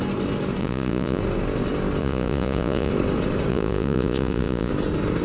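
Two-stroke engine of a Kawasaki Ninja RR 150 running steadily as the bike rolls slowly through traffic, with surrounding traffic noise.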